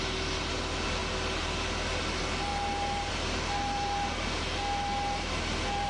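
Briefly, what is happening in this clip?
Steady drone of apron machinery around a parked Boeing 777-200 at the gate, with a low hum underneath.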